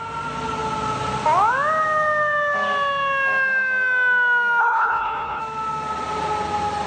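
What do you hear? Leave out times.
Fire apparatus diesel engine rumbling and building in loudness as it pulls out.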